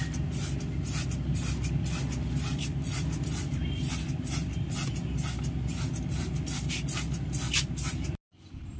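Hand trigger sprayer on a plastic bottle squirting over the plant's leaves in many quick, irregular spurts, over a steady low rumble. The sound cuts out about eight seconds in and comes back quieter.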